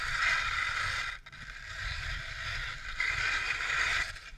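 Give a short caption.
Skis scraping and hissing over icy, hard-packed snow in long surges as the skier slides and turns, over a steady low rumble.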